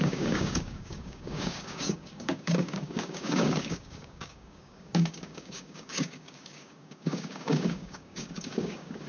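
Cardboard box flaps and packing material rustling and scraping in irregular bursts as hands dig through the carton, with a few sharp knocks.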